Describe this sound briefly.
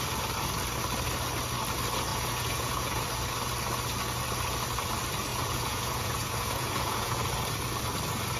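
Pond pump and water circulation running steadily: a low hum under an even rushing hiss.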